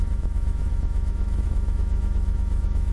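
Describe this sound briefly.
A loud, steady electrical hum with a few fixed higher tones over it, unchanging throughout and with no voices: the program sound has dropped out and hum or buzz has taken its place, an audio fault in the broadcast feed.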